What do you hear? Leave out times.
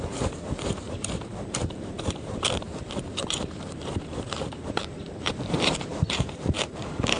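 A hand sickle cutting and scraping at grass and soil.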